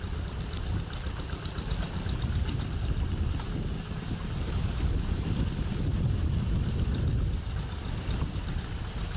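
Two-wheel hand tractor's single-cylinder diesel engine running steadily under load as it pulls a plough through wet paddy soil.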